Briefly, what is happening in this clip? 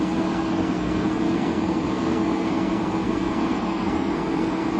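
JCB 3DX backhoe loader's diesel engine running steadily as the backhoe digs, a constant drone that holds one pitch throughout.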